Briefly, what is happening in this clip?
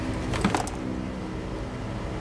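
Metal clinks and scrapes as an outboard's crankcase and crankshaft are handled and turned over on the bench.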